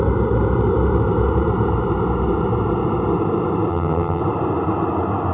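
A loud, steady rumbling noise like a running engine, which cuts off abruptly near the end as a high-pitched scream begins.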